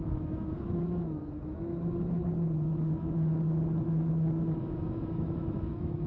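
Brushless motors and propellers of a 250-size FPV quadcopter whining steadily in slow, low flight. The pitch dips briefly about one and a half seconds in, then holds steady.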